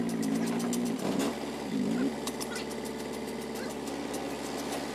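Diesel engine of a crane truck idling steadily, with its pitch dipping briefly and coming back about two seconds in, and a rapid ticking over the top.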